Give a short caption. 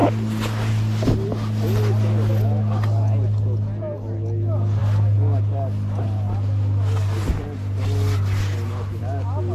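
An off-road vehicle engine idling steadily, a constant low hum.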